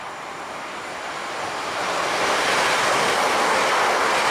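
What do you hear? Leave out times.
Two coupled PKP Intercity ED161 Dart electric multiple units passing through the station at speed.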